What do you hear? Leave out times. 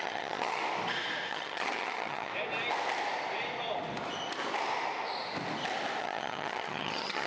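Squash rally: the ball repeatedly struck by rackets and smacking off the court walls, with court shoes squeaking on the wooden floor, over a steady murmur of voices in the hall.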